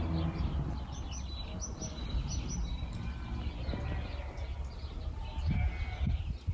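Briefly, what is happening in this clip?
Small birds chirping in short high calls over a rural background.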